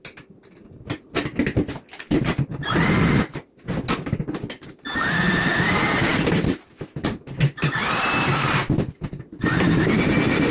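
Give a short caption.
Clicks and knocks of steel parts and screws being handled.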